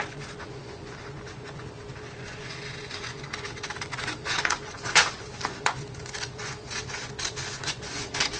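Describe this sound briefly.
Scissors cutting through a sheet of printer paper in runs of quick snips with short pauses between them.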